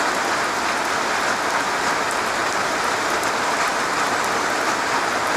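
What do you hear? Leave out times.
Steady rain falling on a garage roof: an even hiss of many drops, with fine individual drop ticks scattered through it.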